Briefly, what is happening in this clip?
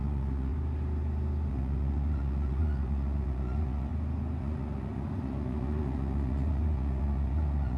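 Komatsu D58E crawler bulldozer's diesel engine running steadily under load as the blade pushes a pile of topsoil: a loud, even, low drone.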